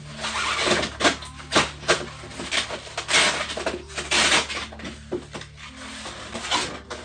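Cardboard shipping box being opened and its packed contents handled: a busy run of rustles, scrapes and knocks, over a faint steady low hum.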